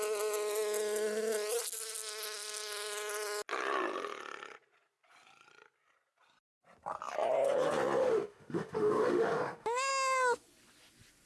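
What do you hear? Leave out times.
A string of different animal calls.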